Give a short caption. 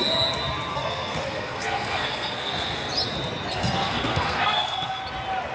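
Indoor volleyball play in a large, echoing hall: sharp smacks of the ball being served and hit, with a steady chatter of many players and spectators and short high-pitched squeaks.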